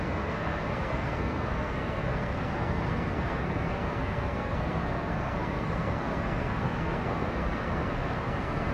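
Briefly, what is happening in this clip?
Steady rumble of distant engines and machinery.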